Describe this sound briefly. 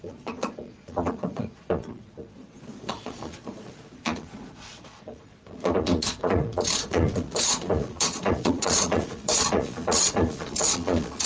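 Hand ratchet wrench clicking as a bolt on a brace bar is tightened.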